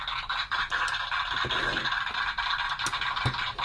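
A plastic LEGO model being handled and shifted on a tabletop: a soft, steady scraping with a few light clicks of bricks.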